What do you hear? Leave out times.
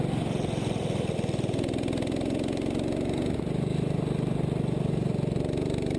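Rental go-kart's small single-cylinder engine heard from onboard at racing speed, its pitch climbing steadily on each straight and dropping sharply as the driver lifts for the corners, repeating many times through the lap.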